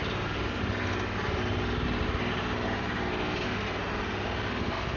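Steady low background rumble with a continuous hum, unchanging throughout.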